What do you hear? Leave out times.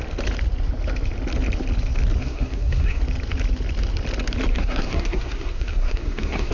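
Mountain bike riding down a rocky dirt downhill trail, heard from a handlebar-mounted camera: tyres rumbling over dirt and rock, with frequent sharp knocks and rattles from the bike hitting rocks and roots, and a heavy wind rumble on the microphone.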